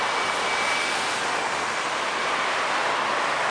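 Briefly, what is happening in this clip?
Steady hiss of road traffic driving past on a wet road.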